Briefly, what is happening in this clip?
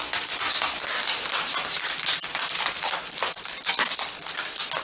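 Dog boots clicking and clattering on a hard floor as a small dog takes quick, uneven, stumbling steps.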